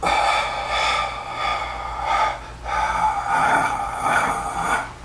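A man breathing deeply and audibly in a slow costodiaphragmatic breathing exercise: two long breaths of about two seconds each, with a brief break between, stopping about five seconds in.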